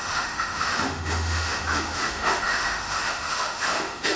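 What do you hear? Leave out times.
Tamiya Mini 4WD car with an MS Pro chassis racing around a plastic track: its small electric motor and gears whir at high speed, with frequent clicks and clatter as its rollers and bumpers hit the track walls.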